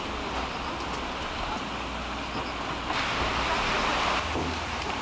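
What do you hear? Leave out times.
Steady hiss of a Korean street-stall steamer holding sundae and offal in a perforated steel tray, over a low hum.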